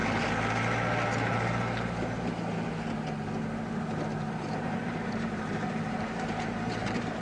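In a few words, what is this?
truck engine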